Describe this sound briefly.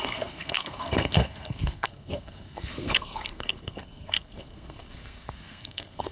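Knocks and scrapes of a white cardboard gift box being opened.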